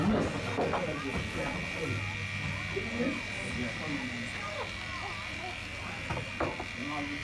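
Electric hair clippers running with a steady buzz as a barber cuts a young boy's hair.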